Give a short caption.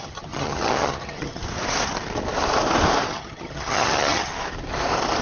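Skis carving and scraping across snow through a series of turns, the noise rising and falling with each turn, with wind rushing over the microphone.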